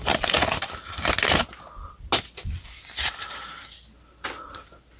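Paper wax-pack wrapper crinkling and tearing as it is pulled open off a stack of baseball cards, then a few soft clicks and rustles as the cards are handled.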